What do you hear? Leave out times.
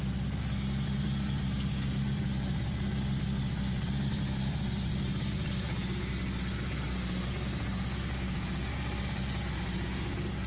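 Small bus engine running steadily as the bus drives along, heard from inside the cabin.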